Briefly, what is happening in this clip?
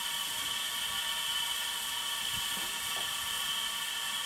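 Narrow-gauge railway carriages rolling past close by, with rail clicks and a high steady squeal.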